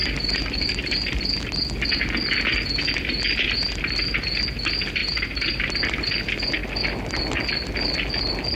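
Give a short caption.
Campfire of twigs and dry grass crackling, with scattered sharp pops, while a cricket chirps in a steady, even rhythm.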